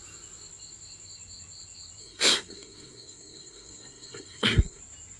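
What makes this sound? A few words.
insect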